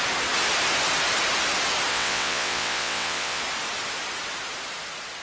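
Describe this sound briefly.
Television static: a loud, steady white-noise hiss that starts abruptly.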